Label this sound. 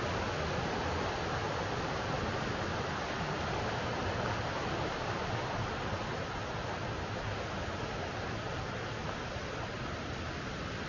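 waterfall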